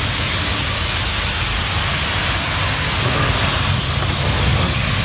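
A steady, even hiss with a faint low hum beneath it.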